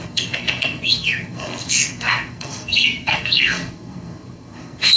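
Budgerigar chattering: a quick run of short chirps and warbles, then a short pause and one sharp, high chirp near the end.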